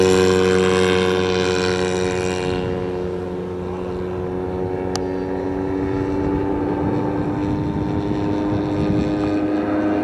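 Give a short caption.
Radio-controlled scale Cessna 182 model in flight, its motor and propeller droning with a pitch that drifts up and down.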